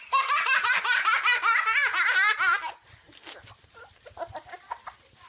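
A child laughing: a quick run of high-pitched giggles lasting about two and a half seconds, then fainter, scattered laughs.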